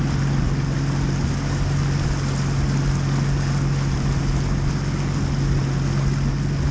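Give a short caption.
Drift boat moving on a river: a steady low hum under even rushing water and wind noise.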